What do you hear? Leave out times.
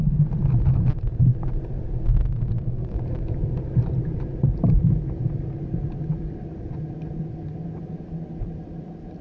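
Underwater camera audio: a steady low droning hum.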